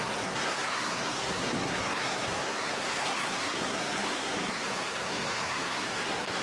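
Wind-driven wavelets lapping on open lake water, a steady rushing wash with a few small splashes, and wind blowing.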